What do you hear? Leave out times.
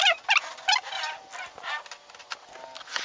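Cardboard shipping box being handled and opened: scattered scrapes, knocks and rustles of the flaps and packing.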